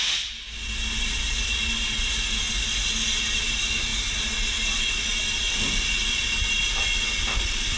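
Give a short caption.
BR Standard Class 4 4-6-0 steam locomotive No. 75029 hissing steam steadily.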